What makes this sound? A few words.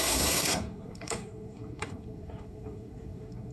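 knitting machine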